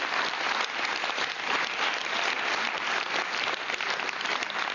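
Studio audience applauding: many hands clapping steadily.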